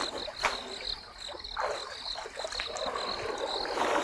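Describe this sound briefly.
African elephants drinking at a waterhole.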